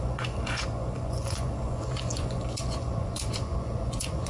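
Small metallic clicks and scrapes of an Abus 83AL/45 padlock being reassembled, its removable core and key being worked into the padlock body. About a dozen short, sharp clicks come at irregular intervals, the loudest about three and a half seconds in.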